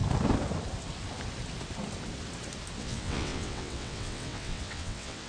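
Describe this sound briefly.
Heavy rain pouring steadily in a thunderstorm, with several claps of thunder.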